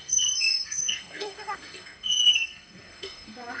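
Birds chirping: two clusters of short, thin, high calls, one soon after the start and another just past the middle.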